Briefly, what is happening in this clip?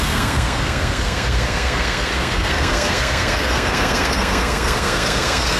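Passing road traffic: a steady low rumble of engines and tyres.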